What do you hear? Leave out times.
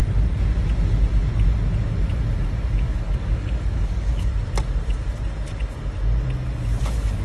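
Steady low rumble of a car's engine and tyres on a slushy, snow-covered road, heard from inside the cabin, with a few short hissing swells now and then.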